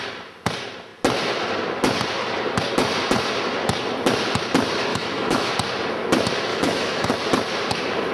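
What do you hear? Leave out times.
A 49-shot fireworks cake firing.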